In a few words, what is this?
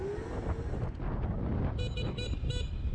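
horn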